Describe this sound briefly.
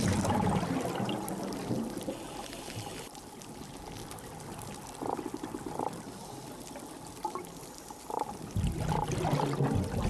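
Underwater reef ambience heard through a hydrophone: the faint, constant crackle of snapping pistol shrimp.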